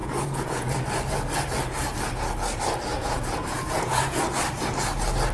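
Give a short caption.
Toothbrush bristles scrubbing a laptop RAM module wetted with isopropyl alcohol, in quick rhythmic back-and-forth strokes.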